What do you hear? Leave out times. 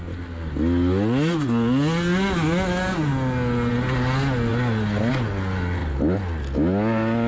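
KTM 150 XC-W two-stroke single-cylinder dirt bike engine under way, revving up and dropping back again and again as the throttle is worked.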